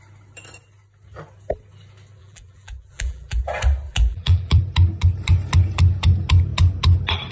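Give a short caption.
Stone pestle pounding garlic cloves and bird's eye chillies in a stone mortar. A few scattered knocks come first.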